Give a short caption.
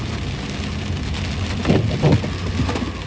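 Steady rain drumming on a car's windshield and roof, heard from inside the cabin.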